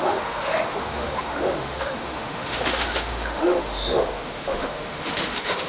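Young pearl-grey Italian chickens settling to roost, giving many short, soft, low calls. Two bursts of wing flapping come about three seconds in and again near the end, as a bird flies up onto the perch.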